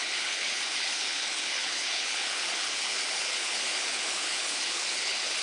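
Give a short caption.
Airbus A320-232's IAE V2500 turbofan engines running at low taxi thrust as the airliner turns to line up on the runway: a steady high-pitched whine over an even rush of jet noise.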